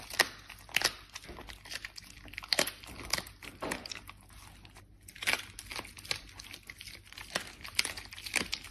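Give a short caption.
A Samoyed biting and chewing raw quail and steak, with irregular loud crunches as the small bird's bones break between its teeth.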